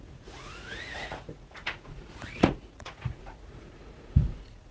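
Paracord being pulled and slid around the wooden dowels of a monkey fist jig: zip-like rasps of nylon cord drawn through, rising in pitch, with a few light clicks and a soft low knock near the end.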